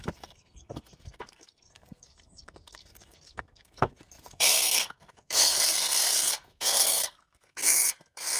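Corded DeWalt circular saw cutting through framing lumber: about halfway through, a run of loud cutting bursts, each under a second, that start and stop sharply. Before that, light clicks and scrapes of boards being handled and marked.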